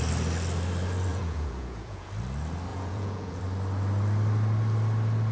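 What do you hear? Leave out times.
Amphicar Model 770's rear-mounted four-cylinder engine running as the car drives off a ramp into the water.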